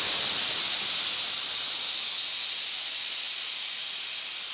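Air-ride suspension on a 1939 Hudson Big Boy truck being dumped: a long, steady hiss of air venting from the airbags as the truck drops to the ground, slowly growing quieter.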